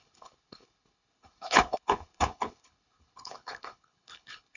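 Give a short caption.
Raccoon chewing grapes.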